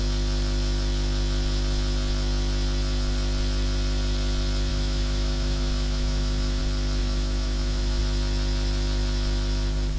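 Steady electrical mains hum with a stack of evenly spaced overtones, unchanging throughout.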